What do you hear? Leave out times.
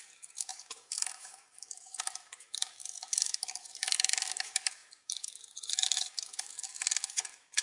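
Small Phillips screwdriver unscrewing the screws of a laptop's bottom panel: a run of scratchy clicks and taps from the driver, screws and case being handled.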